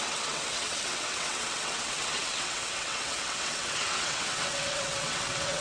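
Oxyacetylene cutting torch hissing steadily as its oxygen jet cuts through half-inch steel plate, with the tip held well back from the work. A steady high tone joins about four and a half seconds in.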